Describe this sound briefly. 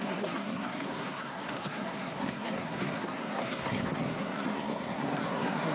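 The 26cc two-stroke gas engine of a 51-inch R/C speedboat running out on the water.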